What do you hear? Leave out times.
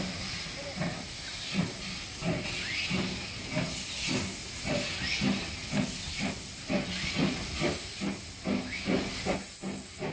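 Steam locomotive working with a regular beat.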